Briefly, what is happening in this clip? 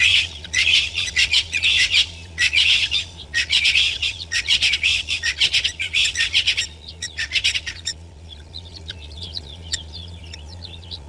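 A flock of helmeted guineafowl calling.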